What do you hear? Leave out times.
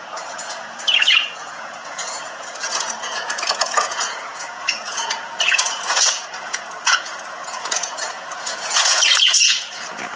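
A bird calling over and over in short, high calls, in irregular bursts with brief pauses between them.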